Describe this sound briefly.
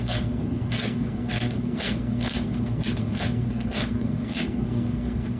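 YuXin 9x9x9 speed cube being turned by hand.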